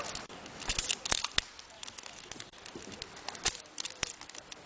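Dry driftwood cracking and snapping in sharp, irregular cracks, with a loud cluster about a second in.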